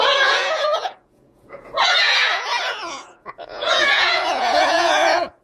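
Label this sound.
macaw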